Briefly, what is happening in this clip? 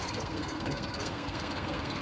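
Farm tractor's diesel engine running steadily, heard from on board the tractor.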